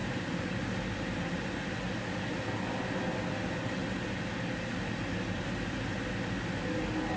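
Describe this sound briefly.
Steady rolling rumble of an Amtrak Lincoln Service passenger train, heard from inside its dome car as it moves along the track, with faint tones that come and go.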